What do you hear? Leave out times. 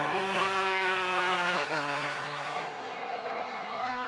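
Superkart 250cc two-stroke racing engines at full throttle on track.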